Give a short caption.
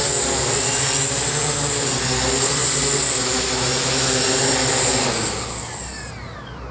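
OFM GQuad 8 octacopter's eight electric motors and propellers whirring as it flies in close, a steady high whine over a drone whose pitch wavers up and down with throttle.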